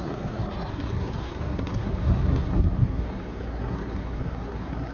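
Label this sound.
tram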